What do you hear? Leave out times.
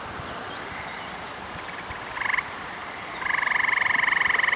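A frog calling with a rapid trill.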